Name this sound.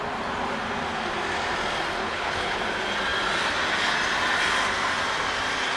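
traffic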